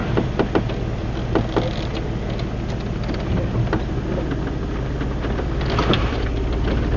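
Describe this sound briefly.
An off-road vehicle crawling slowly down a rocky dirt trail: a steady low engine rumble with scattered crunches, clicks and knocks of tyres over gravel and rock.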